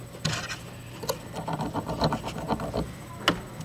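A steel nail scraping and clicking against a small galena cube in a scratch hardness test: a string of short scrapes and ticks, with one sharper click about three and a half seconds in. The nail scratches the galena, a sign that it is softer than steel.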